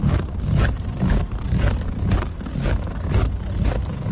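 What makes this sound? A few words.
footsteps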